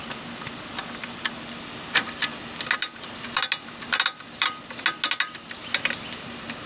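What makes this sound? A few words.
metal clamp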